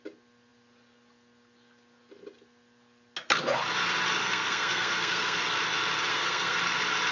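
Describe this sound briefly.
A few light knocks.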